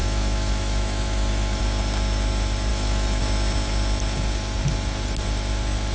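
Steady low electrical hum with a faint hiss: the idle noise of a studio microphone and recording chain. A few faint clicks and a soft tap come in the last second and a half.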